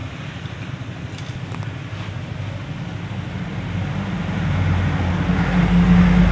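A vehicle's engine growing louder from about halfway through, over a steady background hum, with a few faint clicks about one and a half seconds in.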